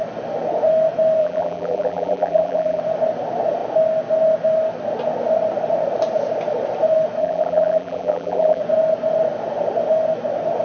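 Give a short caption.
Slow Morse code (CW) from a 432 MHz moonbounce (EME) station heard through the receiver: a single whistle-like tone keyed in long dashes, wavering in strength, over steady receiver hiss. The signal is sending an "OOO" signal report.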